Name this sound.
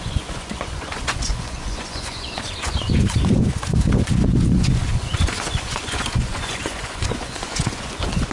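wind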